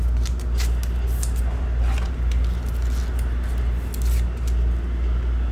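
A few short scrapes and clicks of a paper trading card being handled and slid into a rigid plastic card holder, over a steady low hum.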